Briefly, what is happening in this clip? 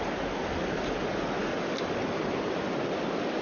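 Fast-flowing river rushing over rocks: a steady, even rush of water.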